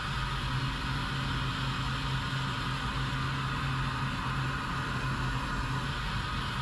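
Syil X7 CNC vertical mill running with a small pointed cutter working the 6061 aluminum part: a steady, even hiss over a constant low hum. It starts suddenly and cuts off suddenly near the end.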